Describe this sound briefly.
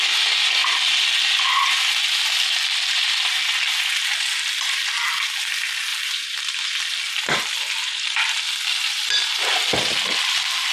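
Turkey liver searing in browning butter in a nonstick pan, a steady sizzle as it is pushed around the pan to build a crust.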